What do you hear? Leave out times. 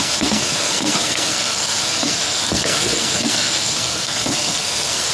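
Stir-fry of green beans, carrots, baby corn and meatballs sizzling steadily in a pan of hot oil with a little water, with a few scattered clicks and taps from stirring.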